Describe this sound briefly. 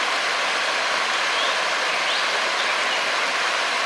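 Shallow stream water trickling and splashing down moss-covered sinter (tufa) terraces: a steady, even rushing hiss.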